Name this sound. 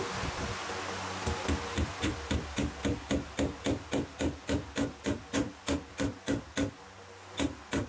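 hammer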